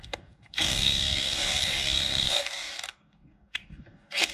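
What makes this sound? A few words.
impact wrench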